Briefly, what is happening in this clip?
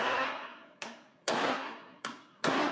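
Hand hammer beating a sheet of 18-gauge steel to form a bend in a rust repair panel.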